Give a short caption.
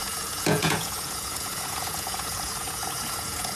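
Tap water running into a stainless-steel sink as wet fish are rinsed and handled under the stream.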